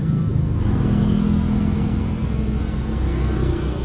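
A motor vehicle's engine running, holding a steady pitch for a couple of seconds in the middle.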